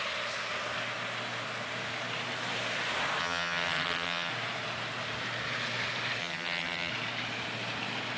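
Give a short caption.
John Deere 1470E forestry harvester's diesel engine running steadily under working load, with the machine's working noise swelling a couple of times as the crane and harvester head move.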